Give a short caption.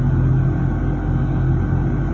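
Steady low mechanical hum that holds one even pitch with fainter overtones above it.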